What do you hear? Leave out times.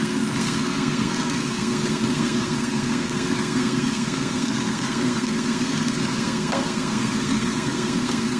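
Ground chicken, shredded cabbage and carrots sizzling in a frying pan while being stirred and scraped with a slotted spatula.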